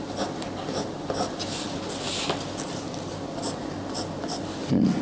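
Pen scratching on paper as closing lines and figures are written under an account. About four and a half seconds in, a few loud sharp knocks.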